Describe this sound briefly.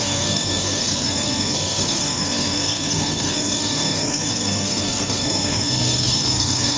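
A loud, even rushing hiss of a stream of coolant pouring onto a metal plate as it is cut.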